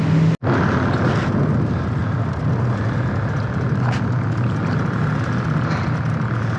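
Steady low engine rumble with a hum under a wash of noise. It drops out for an instant about half a second in.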